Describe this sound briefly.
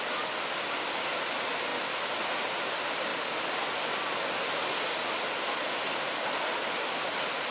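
Steady rush of whitewater: fast river current churning through a standing surf wave. The noise is even throughout, with no single splash standing out.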